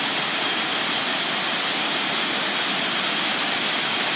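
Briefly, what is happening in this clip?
Steady rush of water pouring over a small man-made dam in several cascades.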